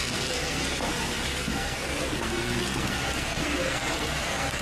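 HO scale model freight cars rolling past on the track: a steady rolling hiss, with a sharp click about a second in and another near three seconds.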